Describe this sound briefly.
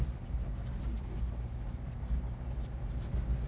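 Ford Ranger pickup driving on a rough dirt road, heard from inside the cab: a steady low engine and road rumble.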